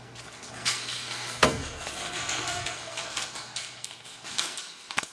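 Movement noise of a player running with a gun, with one sharp crack about one and a half seconds in and a few quick sharp clicks near the end.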